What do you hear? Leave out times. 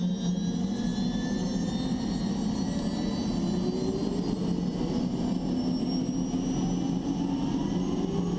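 Helicopter turbine engine starting up.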